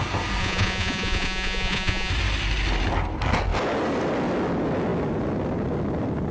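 Heavy wind and road rush on an exterior camera on a Ferrari 458 GT3 race car at high speed. About three and a half seconds in there is a brief knock, and the low rumble drops away as the car crashes.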